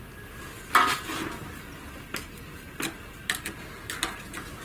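Metal hand tools clinking and tapping against the engine casing and the metal workbench: one sharper knock about a second in, then scattered light clicks.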